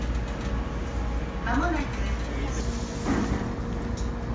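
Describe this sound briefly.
Cabin sound of a Shinano Railway electric train running: a steady low rumble of the wheels on the rails with a constant hum.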